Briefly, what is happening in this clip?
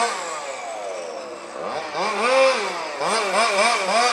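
High-revving small engine of a radio-controlled racing car, its pitch swooping up and down as the throttle is opened and shut through the corners.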